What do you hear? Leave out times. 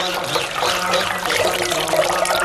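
Wet cotton cloth squelching as it is kneaded and wrung in a metal bucket of saffron dye, the dye sloshing and trickling back into the bucket in irregular splashes and drips.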